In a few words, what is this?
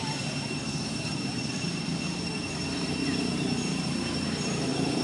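background rumble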